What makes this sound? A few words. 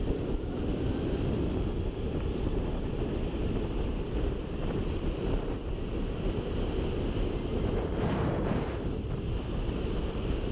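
wind noise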